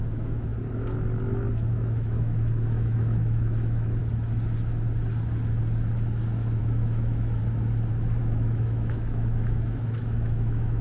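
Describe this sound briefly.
Steady low drone of boat engines on the harbour water, unchanging in pitch, over a constant outdoor hiss.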